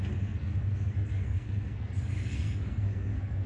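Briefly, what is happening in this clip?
Double-stack intermodal freight train rolling past at close range: a steady, loud low rumble of the cars' wheels on the rails.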